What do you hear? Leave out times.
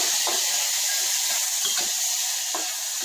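Water poured into a hot aluminium pot of frying oil, cashews and almonds, hissing and sizzling loudly.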